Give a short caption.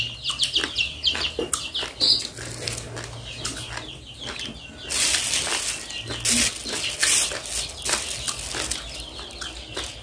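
Eating sounds: a stainless steel spoon clinking and scraping on a metal tray, with chewing of boiled beef tendon, in scattered short clicks and knocks.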